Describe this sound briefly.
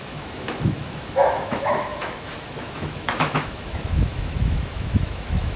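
A man's body moving on a wooden box during a handstand push-up drill.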